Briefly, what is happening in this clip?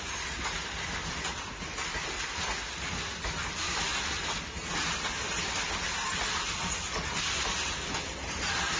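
A freight train's wagons rolling past on the adjacent track: a steady clatter of steel wheels on the rails.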